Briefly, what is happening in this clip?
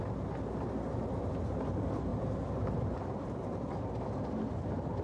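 Miniature railway train running, heard from an open passenger carriage: a steady rumble of wheels and running gear on the track, with occasional faint clicks.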